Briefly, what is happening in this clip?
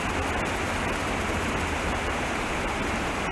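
Steady rush of a shallow creek flowing over rocks.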